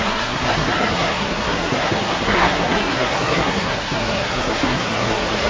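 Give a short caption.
Steady rush of a tall waterfall plunging into a pool, an even wash of water noise.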